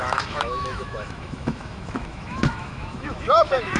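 A rubber kickball kicked once, a sharp thump about two-thirds of the way in, among the scattered shouts of players.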